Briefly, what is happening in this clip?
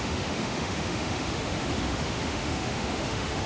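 Rushing whitewater of the Athirappilly Falls cascading over broad rock ledges, a steady, even noise.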